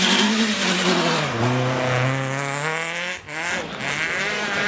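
Rally car engine revving hard through a snowy corner, its pitch rising and falling with the throttle. The first car is a Citroën C2. About three and a half seconds in, the sound breaks off sharply and a second rally car is heard passing at high revs.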